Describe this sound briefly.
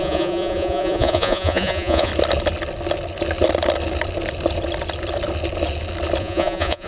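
Mountain bike riding over a lane and woodland dirt trail, heard through a handlebar-mounted GoPro.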